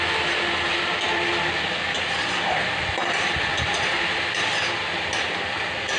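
Onion and ginger-garlic paste sizzling in hot oil in a frying pan as it is stirred with a spatula, the spatula scraping and clicking sharply against the pan about five times.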